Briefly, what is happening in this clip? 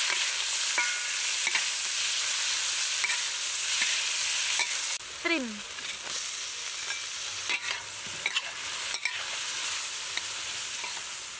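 Chopped garlic and green onion sizzling in hot oil in a steel wok, stirred with a metal ladle that scrapes and clicks against the pan.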